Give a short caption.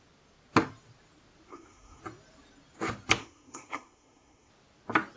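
Small kitchen knife cutting carrots on a plastic cutting board: irregular sharp knocks as the blade cuts through and hits the board, with short pauses between cuts.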